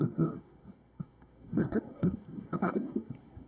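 Indistinct, muffled voices and short vocal noises in a few brief spurts, with a couple of small knocks.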